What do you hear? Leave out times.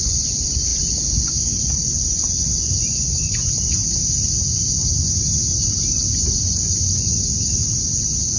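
Kayak sitting on the water: a steady low rumble.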